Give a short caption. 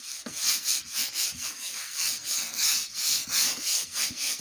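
Whiteboard duster wiping marker ink off a whiteboard in quick, repeated back-and-forth strokes, pausing briefly a couple of times. It opens with a sharp knock.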